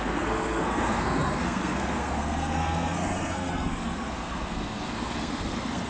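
Road vehicle noise: a car's engine and tyres running steadily, with a low hum. A couple of light knocks near the end.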